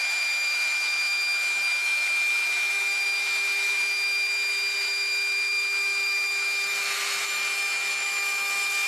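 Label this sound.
CNC router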